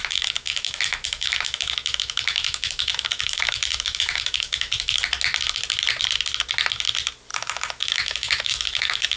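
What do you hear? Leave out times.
Continuous typing on a Ji-Eun 60% custom mechanical keyboard with lubed, retooled Cherry MX Red linear switches, an aluminium plate, gummy O-ring mount and GMK keycaps: a dense, crisp patter of keystrokes.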